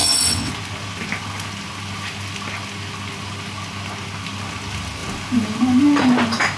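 Food frying faintly in a pan on a gas stove, over a steady low hum. A single sharp metallic clink, the loudest sound, comes about a quarter second in, and a few clicks and a short low pitched sound follow near the end.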